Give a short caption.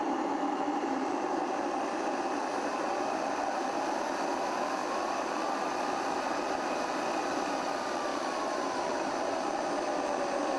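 Home-built GR-5A twin-shaft gas turbine engine during startup.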